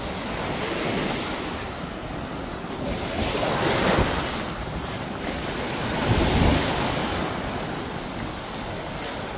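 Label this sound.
ocean waves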